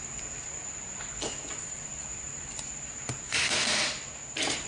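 Metal handling sounds as a keyed drill chuck is fitted onto the spindle of an old Shinko electric drill's gear housing: a few light clicks, then two short rough bursts, the louder one a little past the middle.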